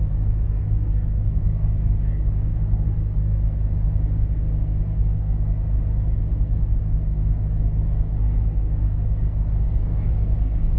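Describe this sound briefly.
Steady low drone of a Volvo FH 460 lorry's 13-litre straight-six diesel cruising, with tyre and road noise, heard from inside the cab.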